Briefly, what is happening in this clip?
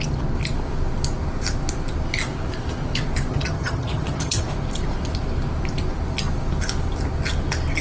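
A child chewing and biting crisp bánh xèo pancake wrapped in lettuce and herbs: faint, scattered crunches and mouth clicks over a low steady hum.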